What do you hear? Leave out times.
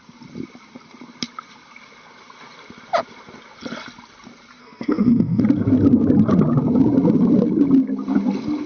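Swimming pool heard from under the water: a muffled wash with scattered knocks.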